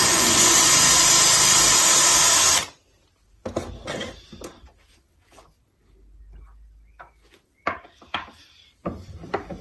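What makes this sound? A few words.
drill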